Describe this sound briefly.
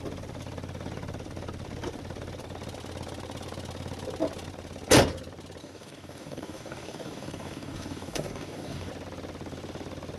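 Vehicle engine idling steadily while warming up after a cold start, heard from inside the cab.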